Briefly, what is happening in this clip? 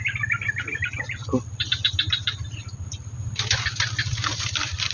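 Steady high-pitched insect drone.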